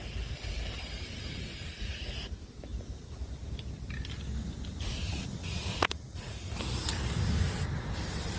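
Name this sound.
spray can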